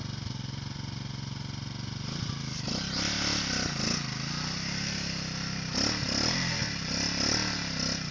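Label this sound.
ATV engine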